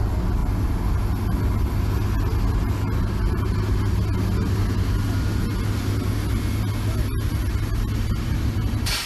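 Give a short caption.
1920 Minneapolis steam traction engine working under load as it pulls a gang plow, giving a steady low rumble.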